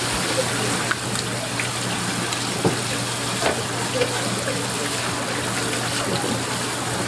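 Spray faucet running steadily, its stream splashing onto a plastic cutting board and over squid being rinsed by hand, with a few small knocks and splashes from the handling.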